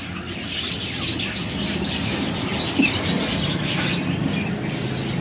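Many caged birds chirping and calling together, with one short, louder call about two and a half seconds in.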